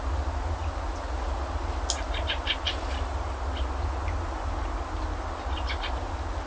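Small birds giving short high chirps and calls, a quick cluster about two to two and a half seconds in and another about five and a half seconds in, over a steady low rumble.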